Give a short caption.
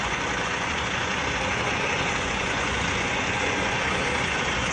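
Semi truck's diesel engine running at a steady idle, unchanging throughout.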